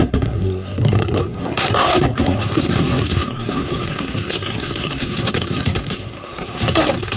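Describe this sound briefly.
Two Beyblade Burst spinning tops in a plastic stadium: a steady scraping whir of their tips on the stadium floor.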